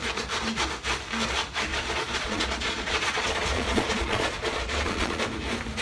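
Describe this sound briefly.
Two-band badger-hair shaving brush scrubbing thick shaving lather into stubble on the face: a continuous run of fast, scratchy bristle strokes.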